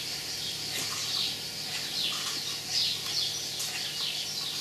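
Small birds chirping, faint: short, high, downward-sliding chirps several times a second. A couple of light taps from handling a cardboard tube.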